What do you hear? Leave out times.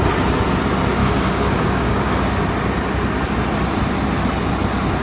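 Fire engines' diesel engines idling on the street, a steady low running sound under an even hiss.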